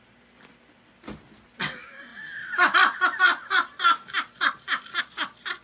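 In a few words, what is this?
laughter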